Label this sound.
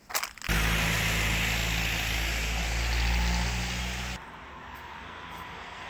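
engine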